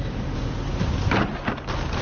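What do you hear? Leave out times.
Farm diesel engines running: a skid steer's engine hums steadily while it moves a pallet of seed bags.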